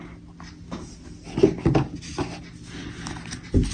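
Trading cards handled in a stack, each card slid off the top to show the next: faint, soft rustles and light taps of card on card, a few in the middle and one near the end.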